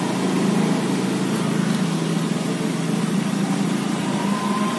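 Steady low humming with hiss from loudspeakers driven by a 4440 IC amplifier board that is powered up but not playing anything. A faint steady higher tone joins near the end.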